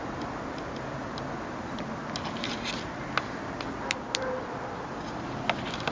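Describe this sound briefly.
Steady low background hum.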